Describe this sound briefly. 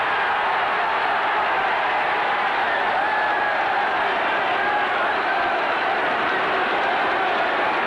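Football stadium crowd cheering after a goal, a steady, unbroken wall of voices.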